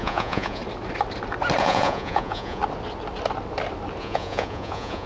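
Airsoft rifle firing a rapid burst of about five shots about two seconds in, with scattered single sharp snaps before and after.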